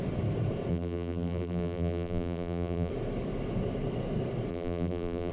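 Chery Tiggo 7 Pro SUV manoeuvring slowly on a wet road in the rain, heard inside the cabin as a steady low rumble of engine, tyres and rain.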